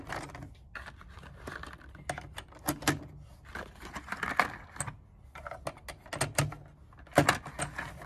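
Irregular clicks and clacks of rifles and magazines being handled, quick runs of small knocks with brief pauses.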